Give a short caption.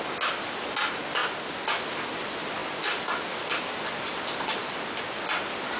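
Kittens lapping milk from a saucer.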